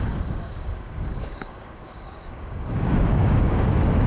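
Wind rumbling on the microphone of a motor scooter riding at speed, with road noise underneath; the rumble gets much louder about three seconds in.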